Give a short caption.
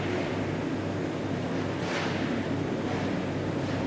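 CNC plasma pipe-cutting machine cutting holes in square steel tube.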